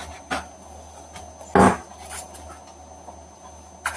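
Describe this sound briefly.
Knife work and handling on a plastic cutting board: scattered soft taps and clicks as stacked napa cabbage, perilla leaves and thin-sliced beef are cut and moved.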